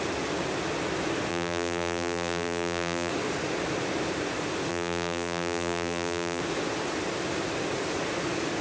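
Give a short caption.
Heavy rain pouring down steadily onto a street, an even, unbroken rush.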